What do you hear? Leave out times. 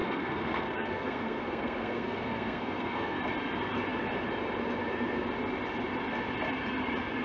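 Double-deck passenger coaches of a departing InterCity train rolling past.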